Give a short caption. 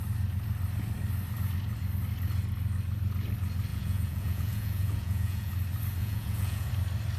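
Diesel locomotive engine running, a steady low drone over a broad even hiss.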